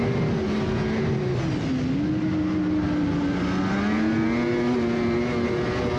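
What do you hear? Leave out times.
Snowmobile engine running at trail speed, its pitch steady.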